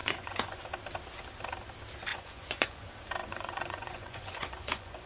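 Pokémon trading cards being flipped through by hand, each card slid from the front of the stack to the back: a loose, irregular run of small clicks and card-on-card flicks, one sharper snap a little before the middle.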